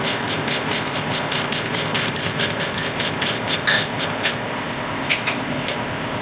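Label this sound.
ratchet wrench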